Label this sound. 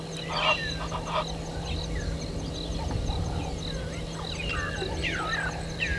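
goose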